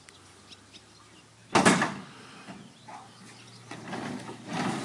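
Stuck metal garage door being forced open from inside: one sharp, loud bang against the door about one and a half seconds in, then a longer rattle as the door is shoved up off the ground.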